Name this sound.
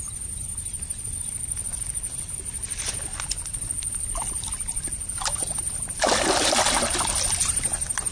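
fish splashing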